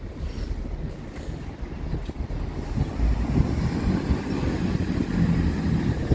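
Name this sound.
train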